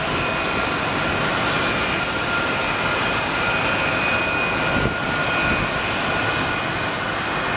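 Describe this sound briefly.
Airbus A340-600's four Rolls-Royce Trent 500 turbofans running at power on the takeoff roll.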